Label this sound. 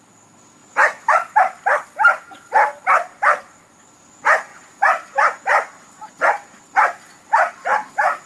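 dog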